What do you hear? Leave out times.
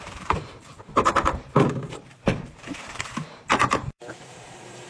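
Knocks and clatter from handling at a top-loading washing machine: a few single knocks and two quick rattling runs of them.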